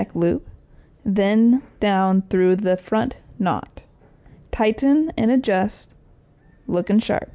Speech > Solo speech
A simple and clear guide on tying a basic necktie knot. Great for formalwear tutorials, school projects, or style videos. Script: "Place the tie around your neck, wide end longer. Cross wide end over narrow. Bring wide end up through the neck loop, then down through the front knot. Tighten and adjust. Looking sharp!"